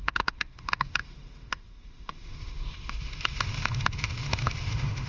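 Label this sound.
tapping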